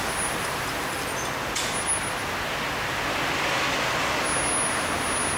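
Steady outdoor background noise, a rumble and hiss with no single clear source, with one sharp click about one and a half seconds in.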